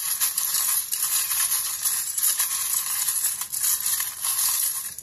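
A handful of small metal charms jingling and clinking together as they are stirred by hand in a metal bowl, a continuous rattle that stops about five seconds in.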